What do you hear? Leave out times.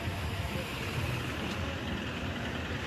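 Steady street traffic noise from cars and a truck moving slowly in dense traffic, even throughout with no single event standing out.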